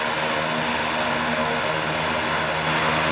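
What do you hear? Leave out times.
Pilatus PC-6 Porter's engine and propeller running at low taxi power on the ground: a steady drone with a high whine above it, the pitch drifting slightly as the plane taxis.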